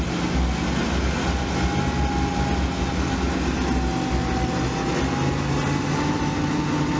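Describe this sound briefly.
1983 Ford F700's 6.1L V8 gas engine running steadily at idle.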